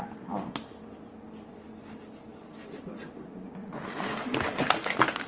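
Hands handling things close to the microphone: a sharp click at the very start, then quiet, then a run of rustling and scraping for the last two seconds.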